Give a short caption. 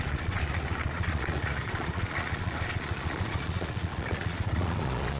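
Motorbike engines running along a narrow street: a steady low hum that swells and dips several times over general street noise.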